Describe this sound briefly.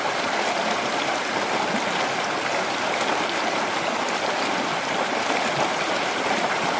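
Steady rushing of flowing water, even and unbroken.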